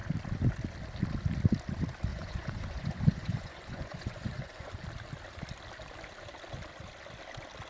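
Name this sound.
wind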